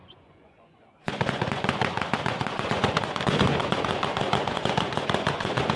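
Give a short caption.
Ground-level firework battery (batteria) going off.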